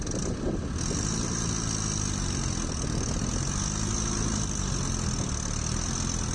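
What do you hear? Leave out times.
Mahindra Arjun 555 DI tractor's four-cylinder diesel engine labouring to pull a fully loaded trolley through deep mud.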